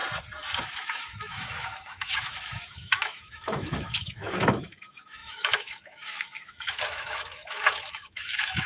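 Wet monofilament fishing net being hauled in by hand over the side of a boat, with dripping and splashing water and irregular rustles and knocks, loudest about four seconds in.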